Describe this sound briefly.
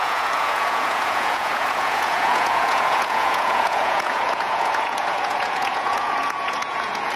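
Large theatre audience applauding and cheering: dense, steady clapping with voices shouting over it.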